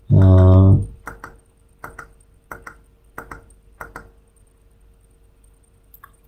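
Computer mouse button clicking in quick press-and-release pairs, a pair about every two-thirds of a second, stopping for about two seconds and then returning near the end. Just before the clicks, a short steady hum of a voice, like a held 'mmm', is the loudest sound.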